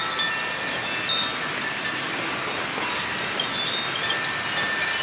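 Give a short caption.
Bamboo Koshi wind chimes ringing in the wind, with many short overlapping tones.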